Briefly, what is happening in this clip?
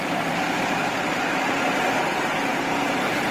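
New Holland tractor's diesel engine running steadily, driving a PTO-powered wheat thresher that is running and blowing out chaff. The two make one continuous drone.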